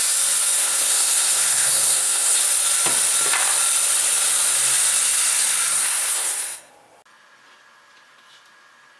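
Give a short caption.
Makita circular saw running on an aluminium guide track and cutting a wooden board.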